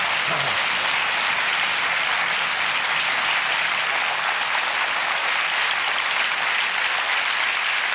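Studio audience applauding steadily throughout.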